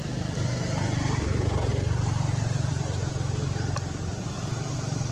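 A steady low engine hum that swells louder for about a second, starting about one and a half seconds in.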